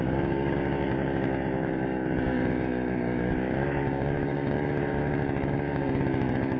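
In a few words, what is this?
ice auger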